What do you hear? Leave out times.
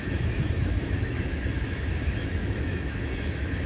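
Norfolk Southern freight train of tank cars rolling past: a steady rumble of steel wheels on rail with a thin, steady high whine over it and occasional sharp clicks.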